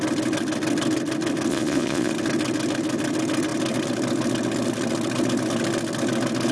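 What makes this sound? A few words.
boat engine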